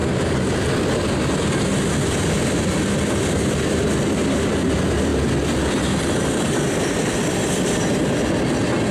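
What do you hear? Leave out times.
Freight cars of a long mixed freight train rolling past close by. Steel wheels run on the rails in a loud, steady rumble and clatter.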